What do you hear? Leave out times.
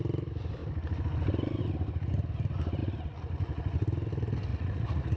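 Honda CRF230 dirt bike's single-cylinder four-stroke engine running at low trail speed, with the clatter and knocks of the bike over a rough, rutted trail.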